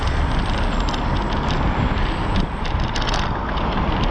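Steady rushing wind noise on the microphone of a moving bicycle, over city traffic. Short rattling clicks run throughout.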